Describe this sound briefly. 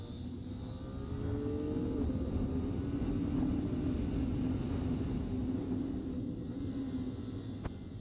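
Kawasaki ZX-25R's 250cc inline-four engine pulling hard under the rider, its pitch climbing in several runs that each drop back at a gear change, with quieter off-throttle stretches between. Heavy wind noise runs underneath.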